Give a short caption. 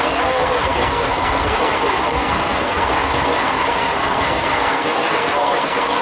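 A heavy vehicle engine running steadily under voices talking.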